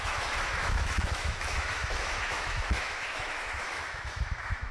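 A roomful of people applauding, dying away near the end.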